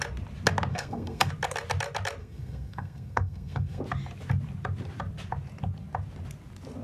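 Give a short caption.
Typing on a computer keyboard: irregular runs of key clicks and knocks over a steady low hum.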